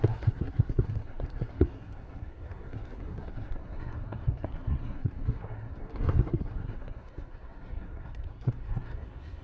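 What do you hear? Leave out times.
Mountain bike rattling and clattering down a rocky, rooty trail, heard close up from an on-bike camera: tyre rumble, chain and frame rattle, and many short knocks as the wheels hit rocks.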